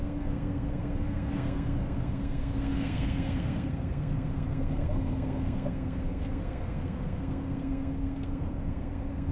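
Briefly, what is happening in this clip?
Car driving on a highway: steady rumble of tyres and engine, with a drone that creeps slowly upward in pitch.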